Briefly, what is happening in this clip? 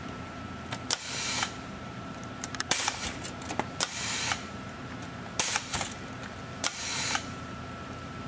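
Gorman Machine Hustler hook winder pulling 10-gauge copper wire through a toroid core.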